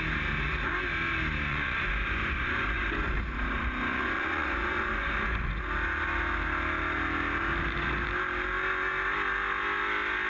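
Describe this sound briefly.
Race car engine heard from inside the cockpit, running loud and hard, its pitch climbing and dropping again and again as it is driven through the gears, over constant road and cabin noise.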